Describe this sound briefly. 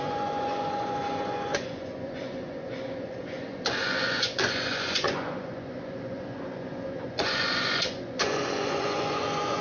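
StorageTek SL48 tape library's robotic picker at work: its drive motors whine in short runs that start and stop, over a steady hum.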